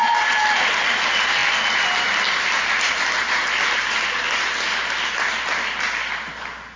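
Audience applauding, with a cheering whoop at the start; the clapping fades away near the end.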